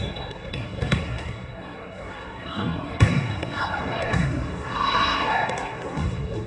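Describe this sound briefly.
A volleyball bouncing on a hardwood gym floor, several separate thuds at uneven spacing, under the chatter of spectators and players in a large echoing gym.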